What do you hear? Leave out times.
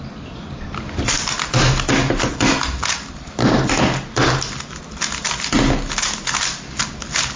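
MoYu WeiLong WR M 2021 3x3 speedcube turned fast with one hand.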